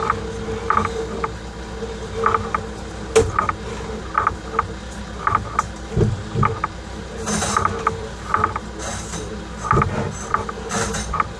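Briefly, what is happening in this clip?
Sewer inspection camera push cable being pulled back and wound onto its reel.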